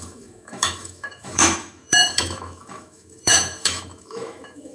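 Metal spoon stirring a chopped salad of sprouted chickpeas and peas in a glass bowl. The spoon clinks against the glass about six times at an uneven pace, each with a short bright ring.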